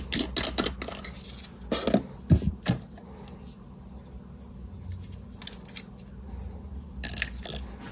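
Scattered small clicks and taps with soft rubbing from handling a glass ink bottle and a plastic syringe: the bottle's screw cap being unscrewed and set down, and the syringe readied to draw ink.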